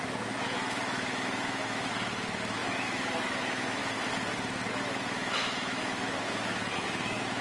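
Small lawn and garden tractor engine idling steadily at an even pitch. A short sharp click about five and a half seconds in.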